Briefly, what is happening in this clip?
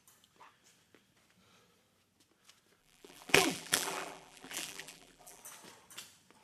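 A full-speed low-line Thai kick.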